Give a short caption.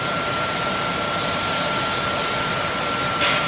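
Steady machinery noise of a powder coating booth and its automatic gun reciprocator, with a thin constant whine.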